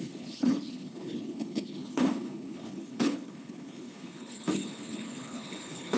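Five sharp knocks, about one to one and a half seconds apart, over a steady background hiss.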